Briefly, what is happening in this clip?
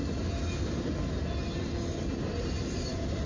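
Union Pacific freight train at a grade crossing.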